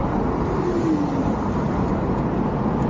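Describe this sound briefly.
Steady road traffic noise with cars going by, heard from a moving electric scooter.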